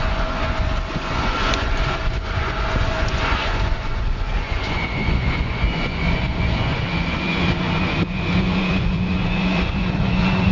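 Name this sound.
jet engine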